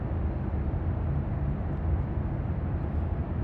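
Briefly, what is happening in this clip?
Outdoor city ambience: a steady low rumble of traffic and general street noise, with a few faint clicks.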